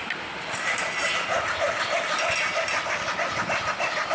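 A spoon scraping and stirring thick ground paste against a stainless steel mesh strainer: a steady rough scraping with many small ticks, after a single sharp knock near the start.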